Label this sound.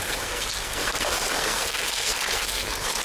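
water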